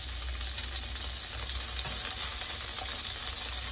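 Chicken wings sizzling in hot oil in a non-stick frying pan, browned golden on both sides, with a few light clicks of metal tongs as pieces are lifted out. A steady low hum runs underneath.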